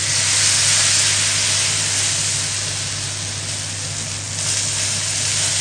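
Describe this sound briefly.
Vegetable batter sizzling on a hot, oiled tawa.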